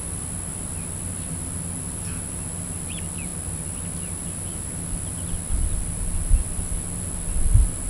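Steady high-pitched drone of insects, with a few faint short bird chirps near the middle. From about five and a half seconds in, low rumbling buffets of wind on the microphone.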